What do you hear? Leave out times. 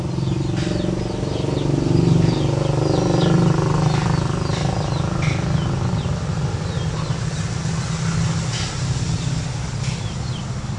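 A steady low motor hum.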